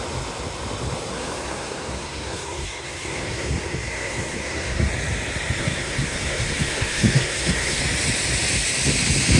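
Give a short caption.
Wind blowing over the microphone.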